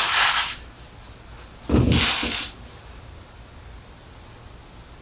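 Handling noise on a plywood workbench: a brief scraping rustle, then a single thump about one and a half seconds in as the cordless drill and the plywood door panel are picked up and set down.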